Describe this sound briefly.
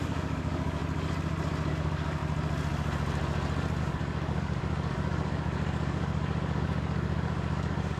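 Agco Allis 1616H riding lawn tractor's engine running steadily just after starting, as the tractor is driven.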